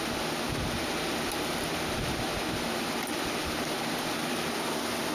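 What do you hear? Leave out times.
Steady even hiss with a few faint clicks and soft low bumps.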